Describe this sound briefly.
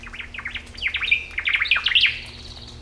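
'Omao (Hawaiian thrush) singing.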